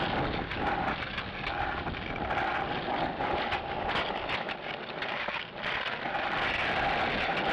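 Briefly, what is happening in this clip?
Skateboard wheels rolling on rough asphalt, a loud steady roar close to the microphone, with scattered sharp clicks throughout.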